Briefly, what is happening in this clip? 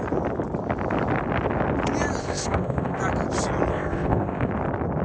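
Wind buffeting the phone's microphone: a loud, steady rumbling rush with scattered short clicks and crackles.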